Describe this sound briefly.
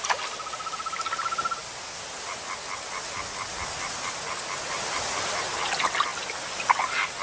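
Frogs croaking in a reed marsh: rhythmic pulsed calls throughout.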